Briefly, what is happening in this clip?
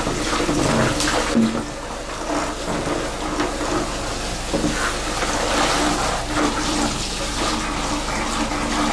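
Handheld salon shower sprayer spraying water onto hair and into a shampoo basin while gloved hands rinse the shampoo lather out.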